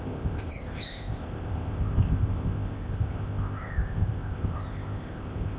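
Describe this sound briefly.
Outdoor ambience of wild birds: a steady low rumble.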